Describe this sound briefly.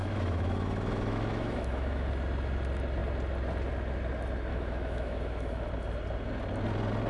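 Honda NC750X motorcycle's parallel-twin engine running on the move.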